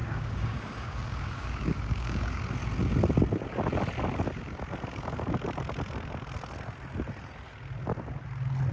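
Piper L-4 Grasshopper's small four-cylinder aero engine and propeller running at low taxiing power, a steady low hum. Irregular buffeting of wind on the microphone is loudest about two and a half to three and a half seconds in.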